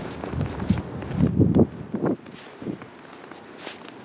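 Footsteps of the person filming, walking on a thinly snow-covered driveway and yard: a run of low, irregular thuds, loudest about one and a half seconds in, then fainter steps.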